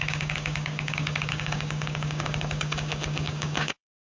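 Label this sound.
flip book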